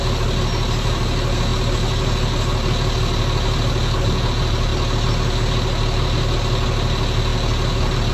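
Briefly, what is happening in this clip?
An engine idling steadily: a low, even hum with a few faint steady tones above it, unchanging.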